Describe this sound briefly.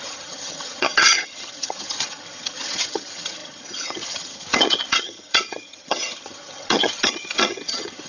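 Insects buzzing, with scattered clinks and taps from raw ribs and garlic being handled.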